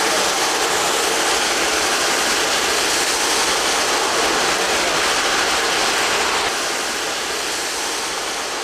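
Masala-coated anchovies (kozhuva) deep-frying in a wok of hot oil, a steady loud sizzle as the fish go in. It eases gradually and drops a step about six and a half seconds in as the frying settles; the fish are not yet crisp.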